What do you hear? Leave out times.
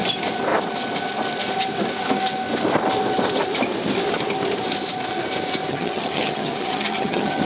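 Steel family roller coaster train running along its track with a steady whine, rattles and clicks, and wind on the microphone.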